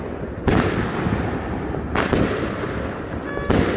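Consumer aerial fireworks cake firing: five sharp shots in uneven spacing, one early, then two close pairs, each trailing off in an echo.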